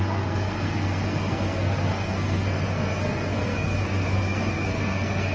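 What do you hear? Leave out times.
Steady running noise heard inside a moving train carriage.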